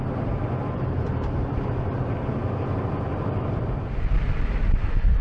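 Military Humvee diesel engines running, with wind noise on the microphone. About four seconds in the sound gets louder, with a heavier low rumble and more wind as from inside a moving vehicle.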